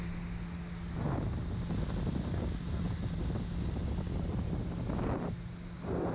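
Pontoon boat under way: a steady outboard motor hum with wind buffeting the microphone and water rushing past the hull.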